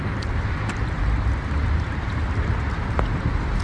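Steady outdoor hiss of a flowing river in light rain, with a low rumble of wind on the microphone and a few faint ticks.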